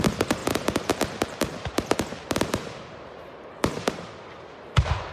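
Fireworks display: a rapid string of sharp crackling pops for about three seconds, then after a short lull a few separate louder bangs, the deepest near the end.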